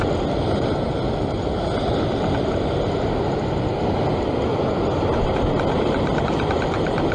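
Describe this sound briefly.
Wind buffeting the microphone over breaking surf.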